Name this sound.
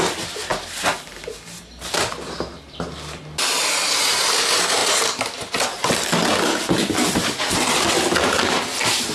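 chick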